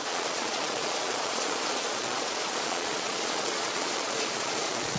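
Steady rushing hiss, with a single low thump about five seconds in.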